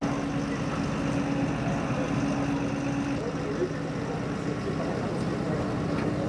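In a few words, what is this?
truck engine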